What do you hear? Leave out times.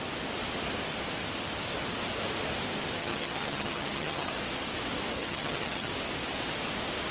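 The Bussento river rushing through a narrow rocky gorge, a loud steady rush of white water over boulders.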